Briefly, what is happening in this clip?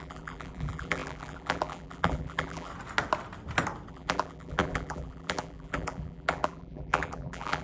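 Table tennis ball in a backhand rally: a steady run of sharp clicks as the plastic ball is struck by the paddles and bounces on the table.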